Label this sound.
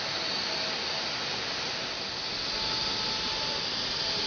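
jet aircraft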